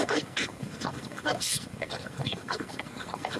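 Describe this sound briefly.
Felt-tip pen writing on paper: a run of short, faint scratching strokes as the letters are drawn.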